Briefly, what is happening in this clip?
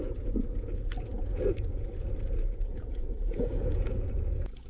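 Underwater sound through a camera sealed in a waterproof case: a muffled, low rush of moving water with a rumble and scattered faint clicks.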